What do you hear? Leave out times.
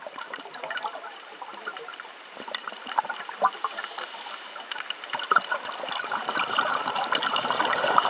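Water swishing and gurgling around a camera held underwater, coming in irregular surges with short hissy flares.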